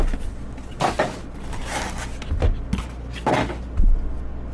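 A small cardboard trading-card box being handled and opened, a card lifted out of its foam insert: a few short rustles and scrapes of card stock, with a soft thump about four seconds in as something is set down.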